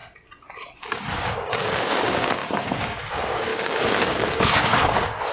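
Hands crushing lumps of dry cement, the crumbled chunks and powder pouring down in a dense gritty crackle. A few soft clicks come first; the crumbling starts about a second in and is loudest near the end.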